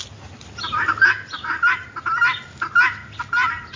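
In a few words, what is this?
guineafowl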